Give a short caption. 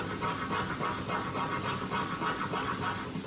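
Scratch-off lottery ticket being scraped with a small metal tool, a quick steady run of short back-and-forth scratching strokes.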